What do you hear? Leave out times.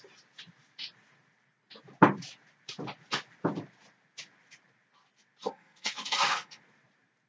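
Doll bedding and small items being handled and put in order: a string of light knocks and clicks.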